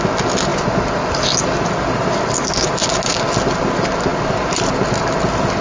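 Boiled quail eggshells being cracked and peeled off by hand: faint, scattered small crackles, with a cluster about two and a half seconds in.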